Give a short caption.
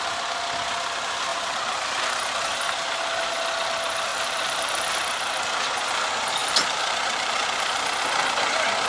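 Tractor engine running steadily with a faint steady whine and a couple of sharp clicks.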